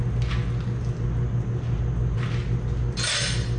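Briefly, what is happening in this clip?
Hand tools and metal parts clinking and knocking now and then against a Farmall Super C's engine as it is worked on.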